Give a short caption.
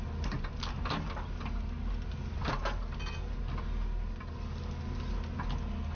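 An engine running steadily, with scattered knocks and clanks over it.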